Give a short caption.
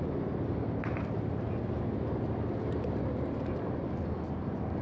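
An engine's steady low drone running without change.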